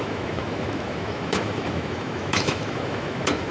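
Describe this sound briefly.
Wooden poles knocking together as they are handled and set against upright poles.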